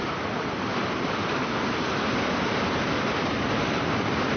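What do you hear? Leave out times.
Ocean waves washing onto a sandy beach.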